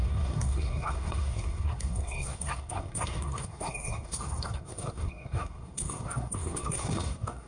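Huskies play-wrestling close by: dog noises and scuffling, with a couple of sharp knocks about six and seven seconds in.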